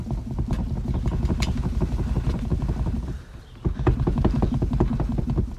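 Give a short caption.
Packed dirt and dry grass being pulled by hand from inside a car's rear bumper, falling onto concrete in a dense patter of small thuds.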